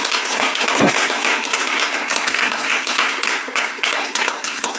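Audience applauding, many hands clapping densely and unevenly, with one brief louder thump about a second in.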